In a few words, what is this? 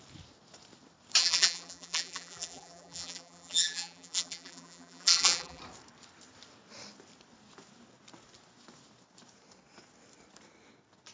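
gate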